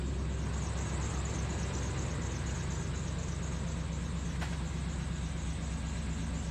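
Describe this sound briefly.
A loud, steady engine or motor running.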